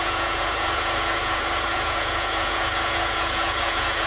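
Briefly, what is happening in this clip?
Hair dryer running steadily, blowing warm air to dry a fresh airbrushed coat of paint.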